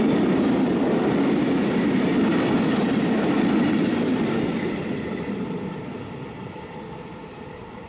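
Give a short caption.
Diesel locomotive D.345.1142, a diesel-electric, and its train of historic carriages rolling past. The engine's steady hum comes first.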